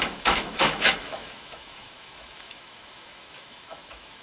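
Sharp metal-on-metal taps on a Chevy starter's armature shaft as the drive's retaining clip is worked down into its groove. The taps come about three a second for the first second or so, then stop, leaving a few faint ticks.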